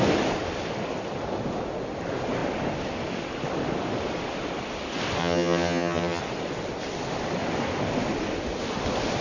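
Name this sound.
ocean waves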